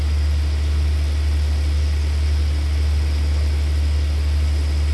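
Diesel engine of a standing passenger train idling, a steady low hum that does not change.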